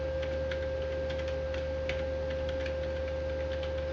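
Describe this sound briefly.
Computer keyboard keys clicking irregularly as a line of code is typed, faint under a loud steady electrical hum with a fixed tone in it.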